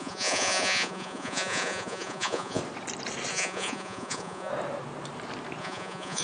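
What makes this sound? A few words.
eating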